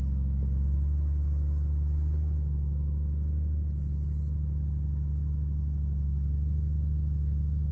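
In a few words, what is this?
car engine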